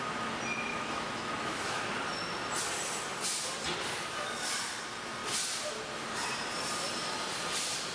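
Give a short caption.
Curbtender garbage truck running with its body tipped up to dump, engine and hydraulics making a steady loud noise with a faint high whine, while refuse clatters and slides out of the body onto the floor.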